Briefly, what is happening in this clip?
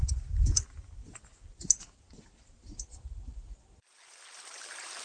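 Footsteps crunching on snow, irregular clicks over a low rumble.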